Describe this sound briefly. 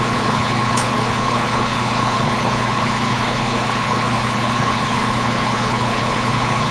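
Steady hiss of a glass lampworking torch flame over a constant low hum and a thin steady tone, with a couple of faint ticks.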